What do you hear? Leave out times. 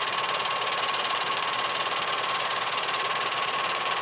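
8mm film projector running: a steady mechanical whirr of the motor and film transport, with a constant high whine over an even hiss.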